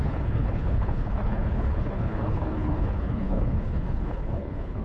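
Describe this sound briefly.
A vehicle driving on an unsealed dirt road.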